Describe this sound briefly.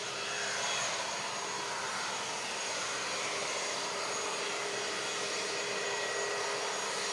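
Airbus A320neo's CFM LEAP-1A turbofan engines at taxi power: a steady jet whine with several held tones over a rushing hiss, swelling a little a few times.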